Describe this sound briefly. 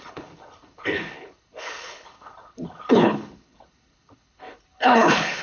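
A man breathing hard through a heavy barbell set: repeated forceful breaths between reps.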